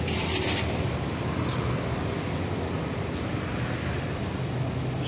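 Steady low vehicle rumble, with a short hiss about half a second in and a smaller one near the end.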